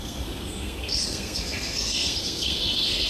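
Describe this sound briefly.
A steady chorus of many small songbirds chirping and trilling, the calls overlapping continuously over a faint background hiss.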